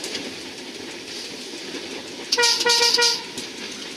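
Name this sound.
train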